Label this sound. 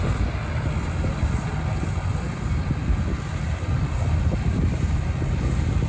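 tractor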